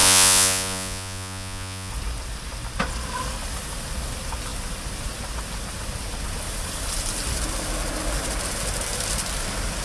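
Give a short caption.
Automatic rollover car wash gantry working over a car.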